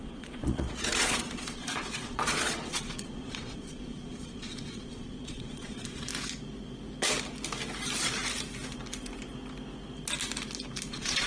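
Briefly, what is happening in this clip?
Plastic wrapping and tissue paper crinkling in several handled bursts.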